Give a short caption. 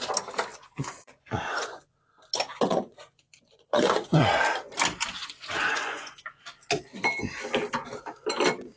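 Irregular clunks, knocks and rattling as a vehicle wiring harness and its connectors are tugged, shifted and handled.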